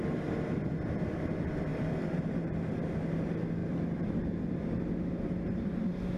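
Honda CBR600RR inline-four engine running at a steady highway cruise, its note creeping slightly upward, under heavy wind noise on the microphone.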